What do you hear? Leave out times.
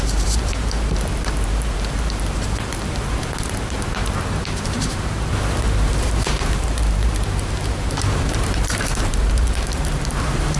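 Plastic piping bag crinkling and crackling as it is squeezed, with scattered sharp clicks as stiff bean paste is pressed out through the tip, over a low steady hum.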